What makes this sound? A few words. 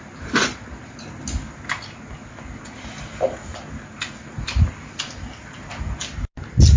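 chopsticks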